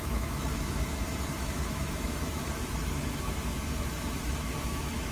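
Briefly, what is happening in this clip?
KVH800 waste-oil heater running: its oil burner and blower give a steady low rumble with a hiss of air.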